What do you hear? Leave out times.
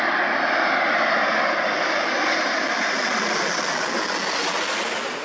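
Fixed-wing aircraft engines running loud as the plane passes close.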